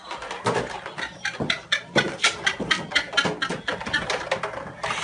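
Dog barking repeatedly, a quick series of short, sharp barks.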